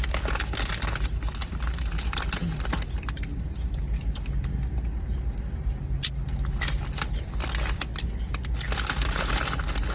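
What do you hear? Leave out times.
Crinkling of a snack bag and crunchy chewing of puffed hot fries, in two dense bouts with scattered single crackles between them. Under it is a steady low hum inside the car.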